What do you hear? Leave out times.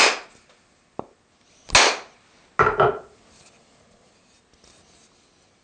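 Knocks of hafting a steel cross-peen hammer head onto its hickory handle.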